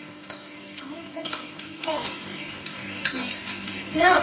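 Metal spoons clinking and scraping against a frying pan and bowls, a scatter of sharp clinks. A short voice-like sound near the end is the loudest moment.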